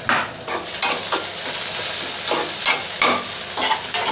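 Chopped onions and garlic sizzling in oil in an aluminium kadai, with a steady hiss and about half a dozen sharp knocks and clinks spread through it.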